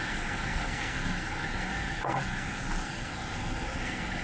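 Water running steadily from a tap while a fish is being cleaned, with one sharp knock about two seconds in.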